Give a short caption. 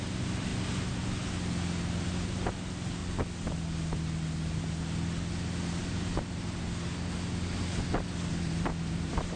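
Tow boat's engine running steadily under load as it pulls a wakeboarder, over the rush of its wake and wind on the microphone.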